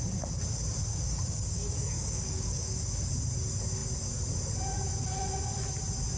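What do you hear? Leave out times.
Steady, high-pitched chorus of insects, droning without a break.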